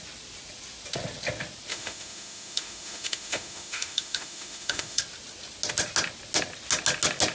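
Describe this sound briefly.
Great spotted woodpecker pecking with its bill at a Siberian pine cone on a birch log: quick, irregular sharp taps in bursts.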